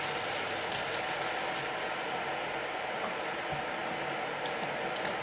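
Frying pan of onions and tomatoes sizzling and simmering steadily as orange juice is poured in to deglaze it. A single sharp click comes near the end.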